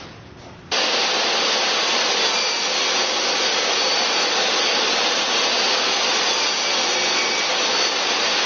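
Table saw running, a steady rushing machine noise that starts abruptly about half a second in and holds level, with no change from a cut.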